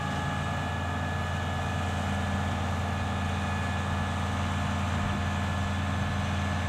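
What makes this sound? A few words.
truck engine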